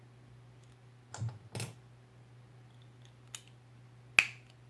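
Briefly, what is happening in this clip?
Hard plastic Playmobil figure parts snapping into place as pieces are pressed onto the torso.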